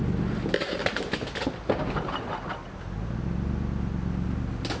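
A 4x4 truck's engine revving under load while rock crawling. About a second in there is a cluster of sharp knocks and cracks, and the engine comes back up steadily in the second half, with one more sharp crack near the end.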